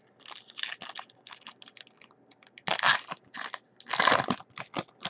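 Foil trading-card pack wrapper crinkling and crackling as it is torn open by hand, with two longer, louder bursts about two and a half and four seconds in.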